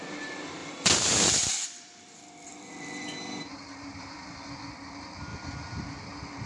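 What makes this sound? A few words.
isolator arc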